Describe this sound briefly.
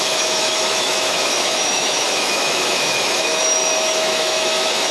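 Flex Giraffe long-reach drywall sander running steadily against a filled plasterboard wall, with the dust extractor sucking the dust away through its hose. The motor sound is steady and loud.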